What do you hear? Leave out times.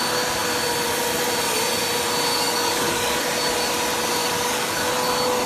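Vacuum cleaner running steadily with a high motor whine.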